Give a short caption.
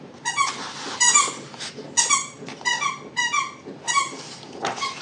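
Rubber squeaky toy squeaked over and over in quick bunches of short squeaks.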